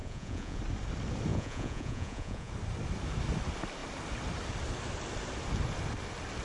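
Wind rushing over the microphone of a mountain bike descending at speed, with the tyres splashing through a shallow stream and rattling over loose stones.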